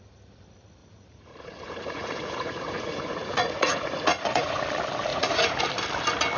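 Chicken curry bubbling and sizzling in a covered kadai, starting about one and a half seconds in, with a series of sharp metallic clinks around the middle as the steel lid and a ladle knock against the pan.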